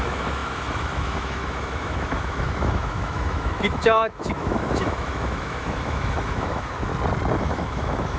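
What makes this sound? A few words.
vehicle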